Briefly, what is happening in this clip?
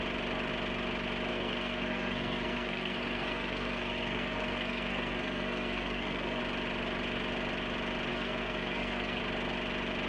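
Steady mechanical whirring hum with hiss, unchanging throughout.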